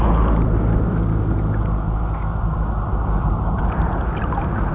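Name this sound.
river water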